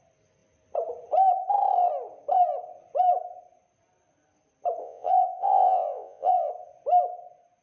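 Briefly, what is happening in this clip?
Spotted dove cooing.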